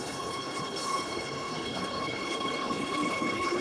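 Adelaide Metro 4000-class electric multiple unit running past, with a steady high electric whine and a lower tone that rises in pitch in the second half.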